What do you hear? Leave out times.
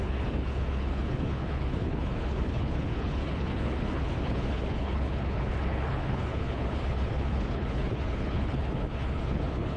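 Triumph Tiger 1200's three-cylinder engine running steadily at cruising speed, with a low, even drone and wind rushing over the microphone.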